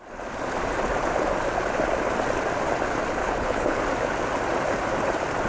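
River water flowing: a steady rushing sound that fades in over the first second.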